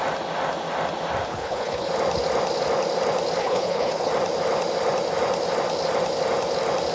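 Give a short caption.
A 5-inch-gauge live-steam model of an Andrew Barclay 0-4-0WT well-tank locomotive running on rollers, with fast, even exhaust beats, steam hiss and the clatter of the motion.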